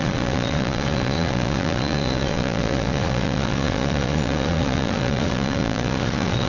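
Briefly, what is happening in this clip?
Big hydraulic truck dumper tipping its platform.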